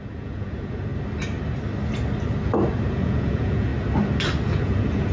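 Vodka poured from a bottle into a metal jigger over stainless shaker tins, with light clinks of the bar tools being handled. A short sharp sound about two and a half seconds in is the loudest moment.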